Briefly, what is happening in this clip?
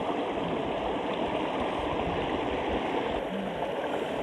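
River water rushing over rocks in shallow rapids: a steady, even wash of water noise.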